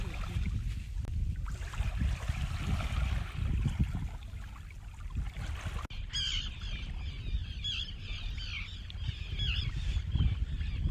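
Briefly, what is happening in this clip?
Wind buffeting the microphone over small waves lapping on a sandy shore.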